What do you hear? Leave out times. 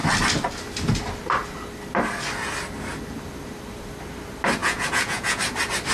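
Chalk tapping and scraping on a chalkboard in quick scribbling strokes. The strokes come in a few runs, each starting with a sharp tap of the chalk against the board.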